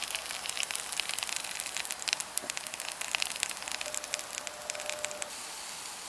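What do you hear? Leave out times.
Food sizzling on a grill pan over a portable butane stove: a steady hiss.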